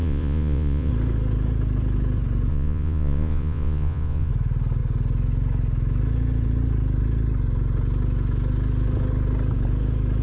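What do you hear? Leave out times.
BMW R1250GS boxer-twin engine running steadily while riding, with a heavy low rumble and no big changes in revs.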